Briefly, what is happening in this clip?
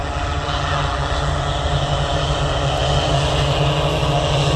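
Multirotor agricultural spraying drone's propellers humming steadily, growing louder as the drone approaches.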